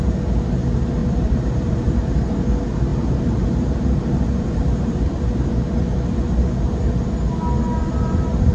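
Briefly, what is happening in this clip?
Interior running noise of a Sydney Trains Waratah double-deck electric train at speed.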